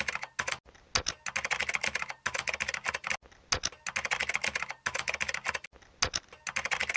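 Computer keyboard typing: rapid runs of keystrokes broken by short pauses. A single sharper click sounds about every two and a half seconds.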